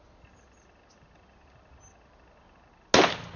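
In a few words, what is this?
rifle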